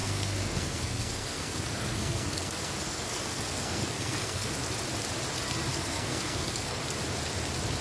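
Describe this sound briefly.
Heavy rain pouring onto a flooded street, a steady hiss of rain on pavement and standing water.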